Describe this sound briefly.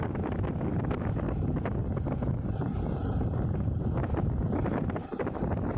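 Wind rushing over a handheld phone's microphone while riding along a road.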